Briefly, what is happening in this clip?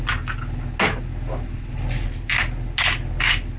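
Spice grinder grinding nutmeg.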